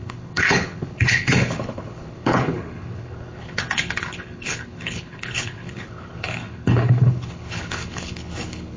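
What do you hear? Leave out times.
Handling sounds at a work table: irregular metal clinks, taps and light scraping in clusters.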